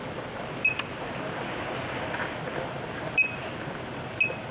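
Hitec Aurora 9 radio transmitter giving short, high single beeps as its touchscreen and keys are pressed: three beeps, one about a second in and two near the end, with a small click just after the first.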